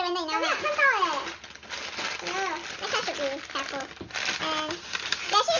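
Plastic shopping bags crinkling as groceries are handled and pulled out, with a woman talking over it.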